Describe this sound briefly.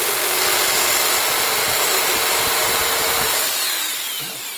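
Handheld electric jigsaw running and cutting through a thin wooden board.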